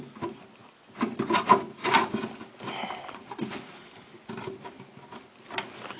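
A hard drive being worked into the metal drive cage of a desktop tower case, with irregular scraping, clicks and knocks as it is shifted and slid into the bay.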